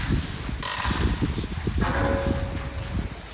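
Wind rumbling on a clip-on microphone outdoors, with a brief hiss about half a second in and a faint thin whine in the middle.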